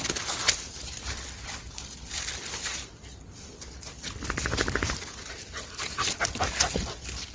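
Dry fallen leaves crunching and rustling under dogs' paws and footsteps, with a short spell of a dog's rapid breathing about halfway through.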